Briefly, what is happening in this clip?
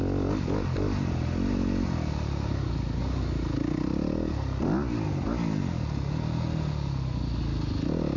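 Enduro dirt bike engine running under load, its revs rising and falling with the throttle, with the bike rattling and knocking over rough, rocky ground.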